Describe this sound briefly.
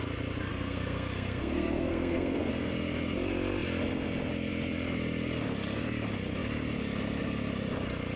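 Honda CRF300L's single-cylinder four-stroke engine running at low revs while the bike rides down a rutted dirt road. The revs rise and fall briefly a few times, with some clatter over the rough ground.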